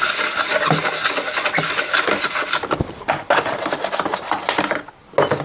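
Stiff brush scrubbing a plastic washing-machine soap dispenser box wet with descaler, working limescale out of its joints and jets: a scratchy rubbing with a few sharp knocks of plastic on plastic.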